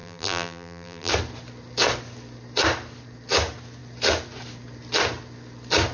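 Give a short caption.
Kitchen knife chopping leafy greens on a wooden cutting board.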